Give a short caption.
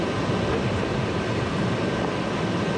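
Steady flight-deck noise of a Boeing 757-200ER taxiing after landing: idling engines and air-conditioning rush under a thin, steady whine.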